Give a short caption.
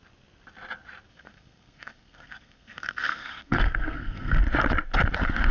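Handling noise from an action camera being picked up and moved about.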